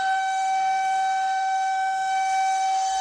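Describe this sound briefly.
Federal Signal 2001-130 rotating outdoor warning siren sounding a steady single tone at full speed, its pitch held level. The loudness swells and dips gently as the turning horn sweeps past.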